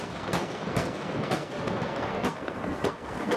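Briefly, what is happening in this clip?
Bestseller 'Big Show' compound firework cake firing: many loud shots and bangs in quick succession.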